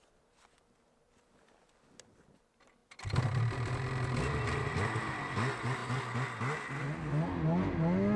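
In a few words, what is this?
snowmobile engine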